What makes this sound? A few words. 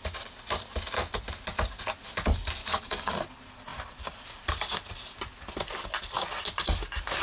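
cat scratching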